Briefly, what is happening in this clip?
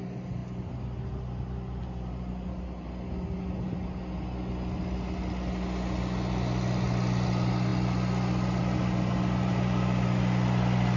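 Thermo King SL200 trailer refrigeration unit running, its diesel engine giving a steady, even hum.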